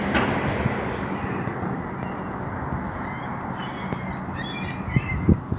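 Birds calling outdoors, a series of short repeated calls starting about halfway in, over a steady background noise. A couple of brief low thumps near the end.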